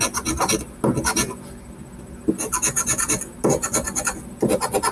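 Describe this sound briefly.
A scratch-off lottery ticket being scratched, in several bursts of quick short strokes with brief pauses between them.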